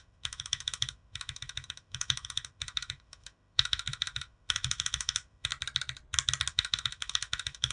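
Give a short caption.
Linear mechanical keyboard switches (Gateron Black Inks, one fitted with an ultra-high-molecular-weight polyethylene stem, one with its stock stem) pressed repeatedly on an aluminum TOFU60 with a brass plate and GMK keycaps.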